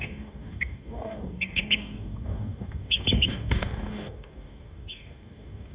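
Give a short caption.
Domestic duckling peeping: short high cheeps in quick runs of three or four.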